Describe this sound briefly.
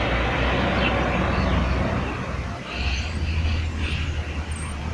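Outdoor background: a steady low rumble, like wind or handling on a phone microphone, with short faint bird chirps scattered through it.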